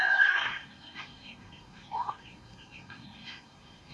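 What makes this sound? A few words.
rooster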